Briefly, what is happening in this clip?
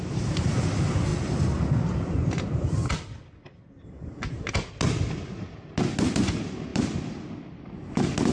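Aerial firework shells bursting one after another in sharp bangs.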